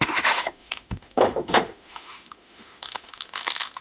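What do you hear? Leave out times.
Plastic shrink wrap and foil trading-card pack wrappers crinkling and tearing as a hockey card box is unwrapped and its packs ripped open, in irregular rustling bursts with scattered sharp clicks.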